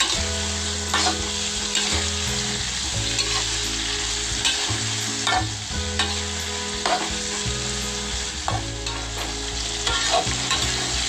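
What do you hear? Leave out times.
Tofu, shallots, garlic and chillies sizzling in oil in a wok while a metal spatula stirs them, with irregular scrapes and clacks of the spatula against the pan.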